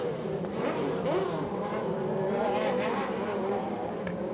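A pack of off-road race buggies' engines buzzing together, several pitches rising and falling as the drivers rev and lift through the turns.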